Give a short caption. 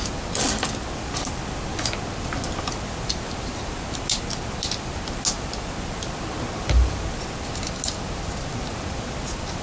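LEGO bricks being handled and pressed together: scattered sharp plastic clicks and taps at irregular intervals, with a few louder snaps.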